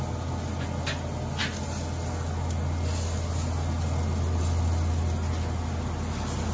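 Steady low hum and rumble of a Weber SmokeFire pellet grill running hot with its lid open, swelling a little in the middle. Two faint clicks come about a second in.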